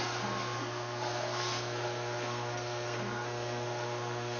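Steady electrical hum with a few faint, brief rustles.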